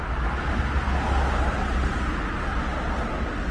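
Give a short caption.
City street ambience dominated by road traffic.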